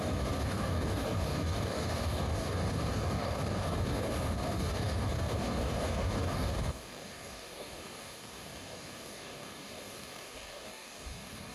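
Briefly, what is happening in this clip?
Muddy flash-flood water rushing across a desert road and over a gravel bank, a steady, even rush of noise.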